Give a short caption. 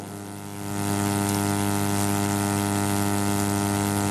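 Steady electrical mains hum: a low buzzing hum with many overtones.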